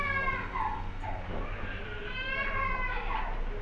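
A cat meowing twice, each call rising and then falling in pitch: one fades out about a second in, the other runs from about two seconds to three and a half.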